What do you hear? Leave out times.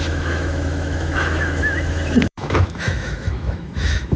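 Steady low hum of an open refrigerator running.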